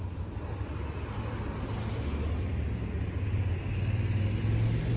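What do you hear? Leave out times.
Road traffic: cars passing close by, their engine notes rising and falling over a steady traffic hum.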